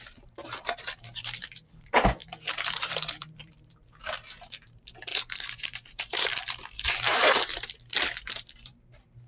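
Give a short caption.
A sealed cardboard hobby box of trading-card packs being torn open by hand: irregular rustling, crinkling and tearing of the box and its wrapping, with sharp clicks and cracks as the lid and packs are handled.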